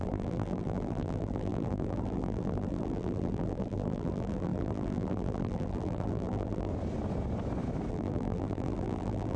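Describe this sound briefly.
Steady wind and road rumble from a car driving at speed, with no change throughout.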